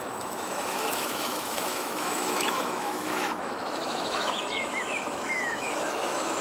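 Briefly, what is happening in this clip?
Forest ambience with birds chirping now and then over a steady high insect-like tone. At times the whine of the RC crawler's brushed electric motor comes through.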